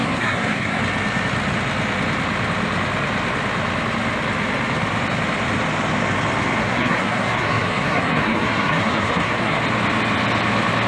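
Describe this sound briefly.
Scania truck's diesel engine idling steadily.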